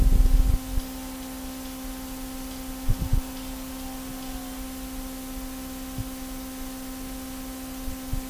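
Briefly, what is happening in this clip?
A steady electrical hum.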